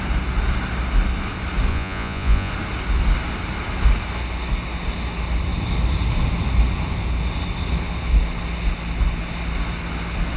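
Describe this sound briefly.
Inflatable boat under way on choppy sea: a steady rush of wind and water over the action camera's microphone, with an outboard motor humming faintly beneath. Irregular low thumps come all through.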